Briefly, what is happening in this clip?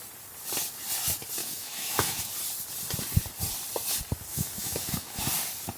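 Tent fabric and camping gear rustling as they are handled and packed up, in irregular swishes, with scattered clicks and knocks.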